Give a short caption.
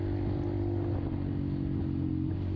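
Dirt bike engine running under way, its revs rising and falling again and again as the bike is ridden.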